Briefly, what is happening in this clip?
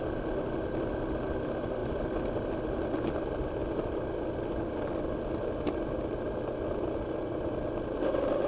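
Motorcycle engine running under way, with wind and road noise. The engine note shifts a few times.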